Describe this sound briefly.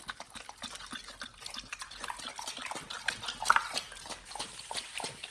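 Pit bulls lapping liquid from a plastic tray and licking a yogurt cup: a fast, continuous run of wet laps and licks, with an occasional louder click.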